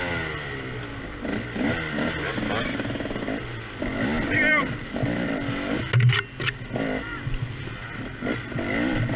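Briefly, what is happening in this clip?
KTM 300 two-stroke dirt bike engine revving up and down as it is ridden through tight wooded singletrack.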